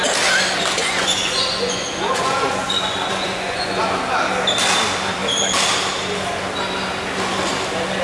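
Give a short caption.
Busy indoor badminton hall with a reverberant sound: sharp racket strikes on shuttlecocks at irregular intervals, short high squeaks of shoes on the court floor, and background chatter over a steady low hum.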